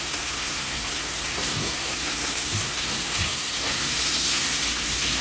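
Spiced chicken, red pepper and onion frying in a non-stick pan on a gas burner: a steady sizzle as sweet corn is added and stirred in with a spatula.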